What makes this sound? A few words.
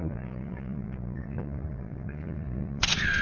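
camera shutter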